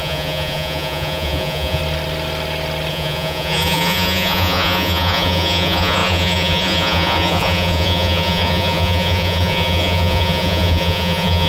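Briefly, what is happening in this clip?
Flight Design CTSW light-sport aircraft's Rotax 912 four-cylinder engine and propeller running steadily at taxi power.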